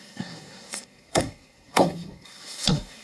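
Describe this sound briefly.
Claw hammer striking a wooden pole against a bamboo post: a long series of sharp knocks at uneven spacing, some in quick pairs.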